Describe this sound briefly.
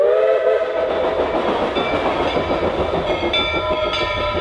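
Steam train sounds.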